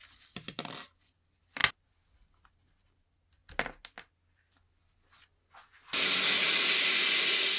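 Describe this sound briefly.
A few light metal clicks and knocks as a small rusty metal part is handled.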